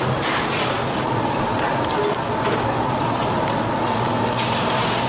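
Beef sizzling on a charcoal grill grate, a steady hiss over a low hum, with a few light clicks as metal tongs turn the meat.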